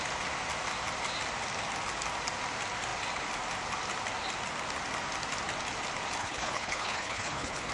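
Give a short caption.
HO-scale model train of loaded coal hopper cars rolling over the layout's track: a steady rolling noise of wheels on rail.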